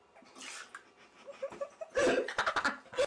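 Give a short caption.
A boy coughing and spluttering after taking a drink, in a run of harsh irregular bursts.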